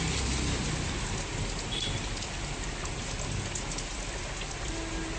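Steady rain falling on trees, shrubs and clay-tiled roofs, with scattered faint drop ticks.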